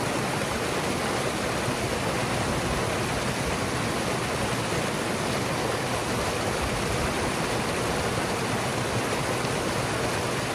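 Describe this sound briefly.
Ponded water gushing through a breach in a beaver dam and foaming down a channel of mud and sticks, a steady rushing torrent with no letup.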